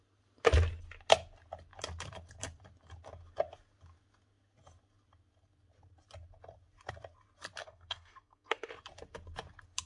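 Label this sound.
cordless drill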